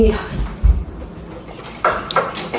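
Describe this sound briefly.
Scattered light knocks and handling noise of a plastic measuring cup and cans on a hard tabletop.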